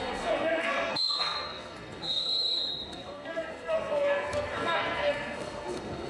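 Coaches and spectators shouting in a gym hall, voices ringing in the room. A high, steady squeal sounds twice: briefly about a second in and again, longer, a little before the middle.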